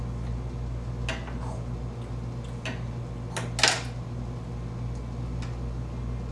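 Plastic toy dishes and spoons clacking lightly as they are handled on a table: a few scattered knocks, the loudest about four seconds in, over a steady low hum.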